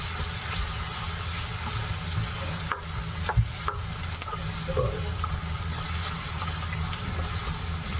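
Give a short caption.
Chopped onions sizzling steadily as they fry in oil in a steel pan, browning, with a spatula scraping and knocking against the pan now and then as they are stirred, over a steady low hum.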